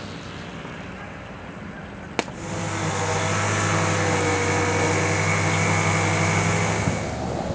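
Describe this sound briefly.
A motor engine running nearby, its pitch rising and falling in three long stretches with short lulls between them.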